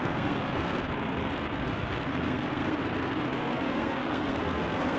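Heavy diesel bus engine running loud and steady close to the microphone, dropping away near the end.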